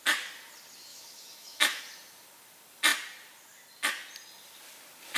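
Monkey alarm calls: single sharp barks, five in a row about every second and a half, set off by a tiger moving in the open.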